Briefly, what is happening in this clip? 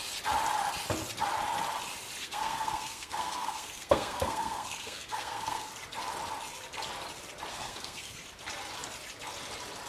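Kitchen tap running into a sink while a plastic cutting board is washed under it.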